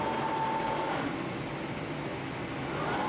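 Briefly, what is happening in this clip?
Gerber Sabre 408 CNC router's axis drive motors whining steadily as the gantry traverses the table, in two moves.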